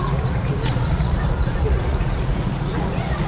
Soundscapes > Urban
20251024 EscolaPauVila Humans Voices Energetic
Urban Ambience Recording in collab with EMAV Audiovisual School, Barcelona, November 2026. Using a Zoom H-1 Recorder.
Energetic, Humans, Voices